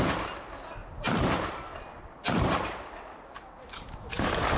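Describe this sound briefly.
Gunfire on a practical shooting stage: about two dozen shots at irregular spacing, singles and quick pairs and runs, each with a short echo.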